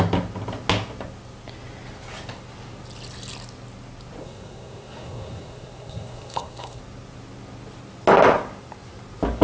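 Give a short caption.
Sharp clinks and knocks of a metal teaspoon and small kitchen containers against a glass measuring jug and the worktop as marinade ingredients are spooned and tipped in, with faint dribbling of liquid. They come in two clusters.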